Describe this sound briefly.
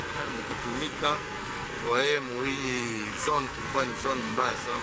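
A man speaking, over the engine noise of street traffic.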